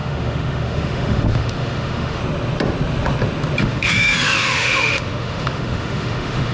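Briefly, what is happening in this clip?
A small cordless power tool with a 10 mm socket spins out the two bolts holding a plastic wheel-well cover.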